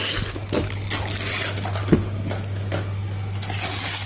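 Gift-wrapping paper being torn off a small present by hand, in several quick rips, the longest near the end.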